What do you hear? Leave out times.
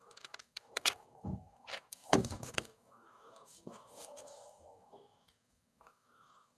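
Close handling noise of a phone being moved indoors.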